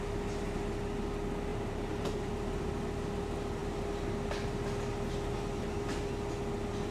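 Steady mechanical hum with one constant mid-pitched tone, and a few faint ticks about every two seconds.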